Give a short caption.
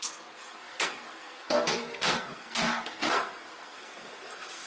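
A quick series of sharp clatters and knocks as a bowl scoops dry rice from a plastic bucket.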